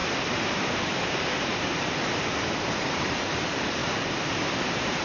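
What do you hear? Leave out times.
Muddy, debris-laden flash-flood water rushing steadily through the channel.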